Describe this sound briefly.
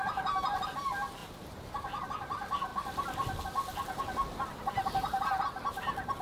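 A chorus of many geese calling at once, overlapping honks and yelps.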